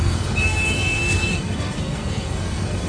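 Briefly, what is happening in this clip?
Busy street traffic: a steady low rumble of engines.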